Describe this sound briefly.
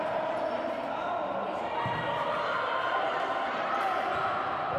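Futsal being played on a hard indoor court: the ball knocked and bouncing a few times, with short shoe squeals. Under it runs the continuous din of players' and spectators' voices, echoing in a large hall.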